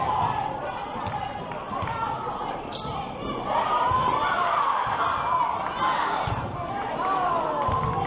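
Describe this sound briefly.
Volleyball match sounds in a large, echoing sports hall: scattered dull thuds of the ball being hit and bouncing on the court, under many players' and spectators' voices calling and cheering.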